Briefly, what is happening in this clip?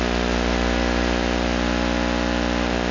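A loud, steady droning hum made of many evenly spaced pitched tones, carried on the RC crawler's onboard FPV audio feed.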